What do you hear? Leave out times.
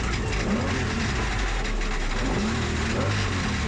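Onboard sound inside the cockpit of the BMW M1 race car at speed, its straight-six engine loud with its pitch rising and falling in arcs over a rush of road and wind noise. This is the catastrophic engine failure that ends with the engine going up in an oil fire.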